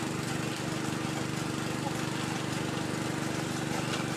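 Motor of a water-well drilling machine running steadily, a constant even hum.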